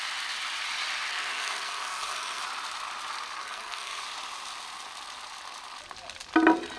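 Tavsole batter (soaked rice and cucumber) sizzling loudly as it hits a hot iron pan over a wood fire, the hiss slowly fading as it spreads and cooks. About six and a half seconds in, a steel plate is set over the pan as a lid with a ringing clank.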